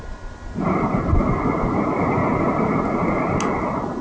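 A faint, steady rush of breath that starts about a second in and is held for about three seconds: a person blowing a long breath into a tinder nest to bring a spark from charred wood up to flame.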